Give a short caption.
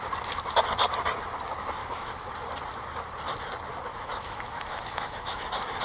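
Several dogs panting steadily.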